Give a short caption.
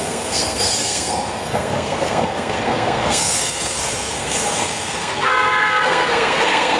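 Electric trains passing through a station: a local electric train's motor whine rises and holds, with high-pitched wheel squeal.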